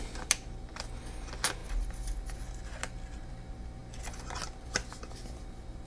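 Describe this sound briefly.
Scattered small clicks and taps of metal and plastic laptop parts being handled as a new trackpad and its flex cable are fitted into a MacBook Air's aluminium case, over a low steady hum.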